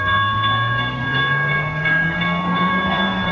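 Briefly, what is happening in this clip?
Railroad crossing bells (General Signals Type 1) ringing continuously as the crossing activates and the gates lower.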